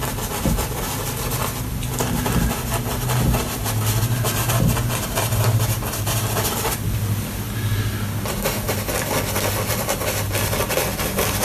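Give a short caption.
Small hog's hair brush scrubbing lightly on a gesso-primed canvas as oil paint is blended.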